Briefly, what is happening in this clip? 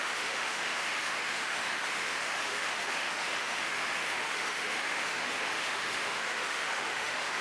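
A large audience applauding steadily and at length, a dense even clapping that holds its level without letting up.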